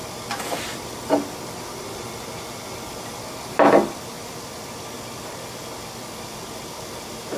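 Glass beer bottles and a pint glass handled on a wooden table: a few light taps, then one louder knock about three and a half seconds in.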